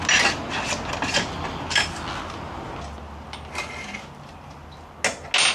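Metal tools and parts clinking and clanking in scattered sharp knocks, as a motorcycle wheel is worked on. The two loudest come near the end, one leaving a brief metallic ring.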